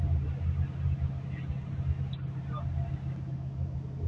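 Steady low drone inside an intercity coach's cabin, from the bus's engine running, with a constant hum underneath.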